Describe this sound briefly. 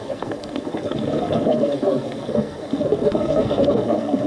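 Scuba regulators underwater.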